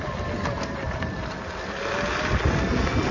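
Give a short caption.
Electric unicycle riding over a gravel trail.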